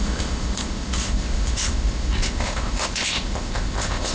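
Irregular light clicks and ticks of small parts being handled: a humbucker pickup and its pickup ring being fitted together by hand, with a quick cluster of louder clicks about three seconds in.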